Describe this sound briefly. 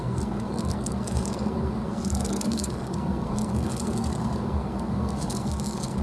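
Small black glassy lumps being shifted about in a palm, giving scattered faint clicks and brief rustles over a steady low hum.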